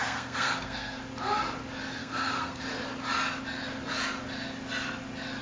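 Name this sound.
breathing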